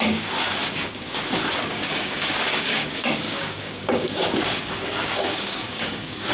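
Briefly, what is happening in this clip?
Wooden spatula scraping and knocking on a large metal griddle pan while pressing and turning a frying msemen flatbread.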